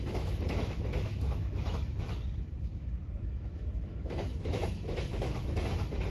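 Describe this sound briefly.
Freight train cars (boxcars and covered hoppers) rolling slowly past, a steady low rumble of wheels on rail.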